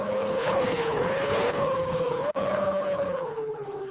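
FPV quadcopter's electric motors and propellers whining, several tones rising and falling together as the throttle changes. Rushing air noise comes in over the first half. The pitch drops about three and a half seconds in as the throttle eases off.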